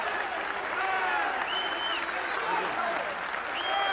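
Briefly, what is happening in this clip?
Audience applauding, with many voices calling out over the clapping.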